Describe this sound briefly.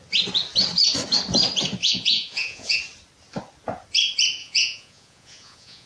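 Newly hatched Ayam Cemani chick peeping.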